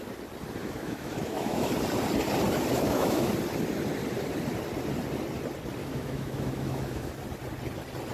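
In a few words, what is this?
waves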